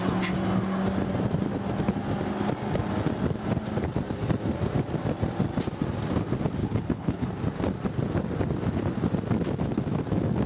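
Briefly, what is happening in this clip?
Turbocharged Nissan S13 race car's engine running hard under load, heard inside the cabin.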